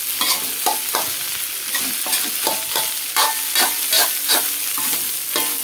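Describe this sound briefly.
Metal spatula scraping and clinking against a thin metal wok while egg fried rice is stirred, in a run of quick strokes with short pauses, over a steady hiss of frying.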